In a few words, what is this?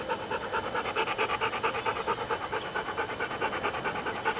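dog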